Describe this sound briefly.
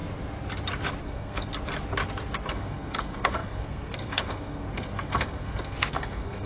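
Red hydraulic floor jack being pumped by its long handle to lift a car: irregular metallic clicks and clacks from the handle and pump.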